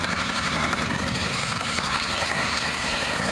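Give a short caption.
Bell 47 G2 helicopter on a low-level spraying pass: its piston engine runs steadily under the rapid, even beat of the two-blade main rotor.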